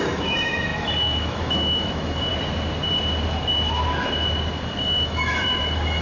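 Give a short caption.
Steel railway wheels squealing on the rails in a steady high whine as a diesel shunting locomotive moves rail wagons, with the low rumble of its engine underneath.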